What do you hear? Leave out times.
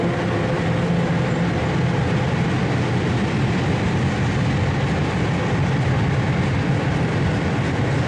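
Freight train of open-top gondola wagons rolling past close by: the steady, loud noise of wagon wheels running on the rails.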